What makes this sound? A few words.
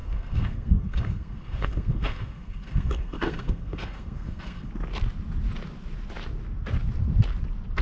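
footsteps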